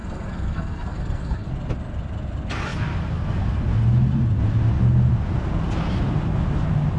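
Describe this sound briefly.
Car and traffic noise.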